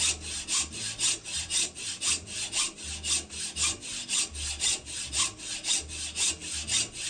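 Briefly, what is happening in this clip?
Hand hacksaw cutting through a metal shaft with steady, even back-and-forth strokes, the old drill shaft being cut off to free the bevel gear.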